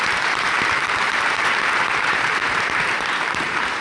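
Audience of several hundred applauding, a dense patter of many hands clapping that holds steady and starts to die away near the end.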